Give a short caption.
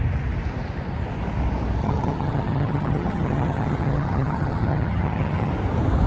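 Road traffic on a multi-lane street.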